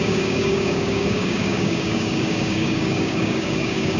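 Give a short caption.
Tractor engine running steadily, heard from inside its cab, with a combine harvesting corn close alongside.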